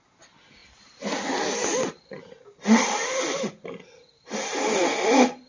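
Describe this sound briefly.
Forceful mouth-to-mouth blowing into a premature newborn Gir calf's mouth to start it breathing.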